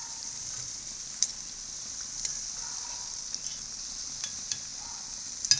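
Coconut oil sizzling steadily in an unniyappam pan as the fritters fry, with a few light metal clicks of a steel spoon and skewer against the pan, the loudest cluster near the end.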